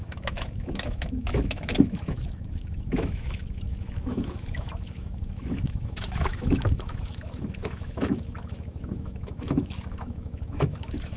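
Scattered sharp knocks and clicks of fish and gear being handled on the deck of a small fibreglass fishing boat, over a low steady rumble.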